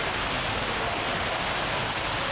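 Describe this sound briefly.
Steady rush and splashing of water in a swimming pool as a swimmer trains.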